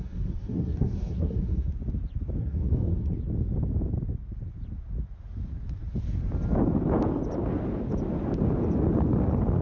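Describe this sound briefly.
Wind buffeting the microphone, swelling loudest mid-way.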